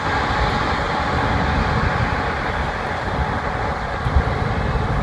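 Combine harvester running steadily as it harvests soybeans, a constant mechanical drone with no change in pace.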